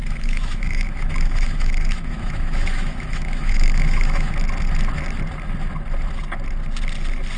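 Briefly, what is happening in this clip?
Wind rush and driving noise of an SUV ploughing through deep snow, heard on a camera mounted outside the body, with snow swishing along the side.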